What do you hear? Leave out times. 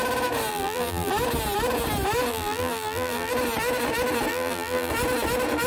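Motorcycle engine revved hard while standing: the revs climb and hold high.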